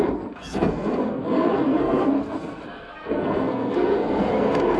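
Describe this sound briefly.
1/10-scale Axial SCX10 II RC crawler driving over rough ground in stop-start spurts, with many knocks, thuds and scrapes.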